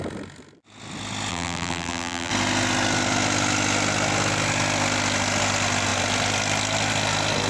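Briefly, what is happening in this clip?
Ford 3630 tractor engine running steadily under load as it drives a Shaktiman rotavator through the soil.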